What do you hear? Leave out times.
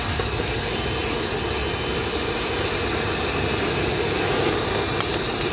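A wood fire roaring with a steady rush as it is worked, sparks flying.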